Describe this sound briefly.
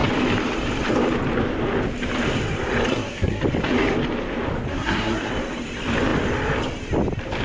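Wind buffeting the microphone of a camera on a moving mountain bike, a steady rushing and fluttering rumble with no break.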